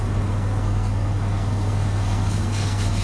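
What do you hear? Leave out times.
A steady low hum.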